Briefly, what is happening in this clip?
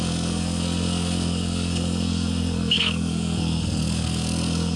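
Motorcycle engine running under way.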